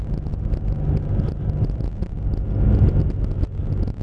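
A car's engine and road noise heard from inside the cabin while driving, a steady low rumble.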